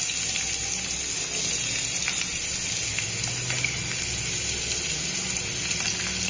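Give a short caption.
Chopped onions sizzling in hot oil with garlic, a steady frying hiss that starts as the onions go into the pan, with light scraping of a wooden spatula stirring them.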